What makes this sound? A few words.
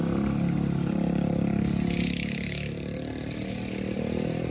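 motorcycle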